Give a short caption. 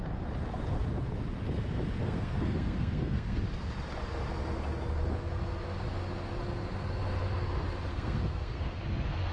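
Steady wind rushing over a helmet-mounted microphone on a moving electric ride, with road and city traffic noise beneath it.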